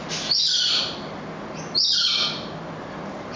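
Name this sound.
lory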